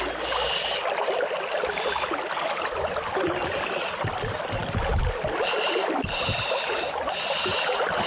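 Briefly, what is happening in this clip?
Mountain river water running and trickling close by, steady throughout.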